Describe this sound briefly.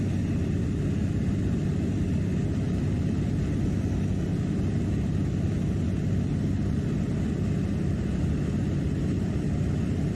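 Steady drone of a propeller seaplane's engine and propeller in cruise, heard from inside the cabin.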